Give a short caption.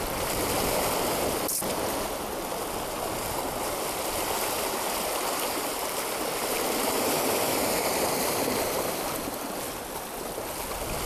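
Sea waves washing and breaking over shore rocks, a steady rush that swells and eases in several surges.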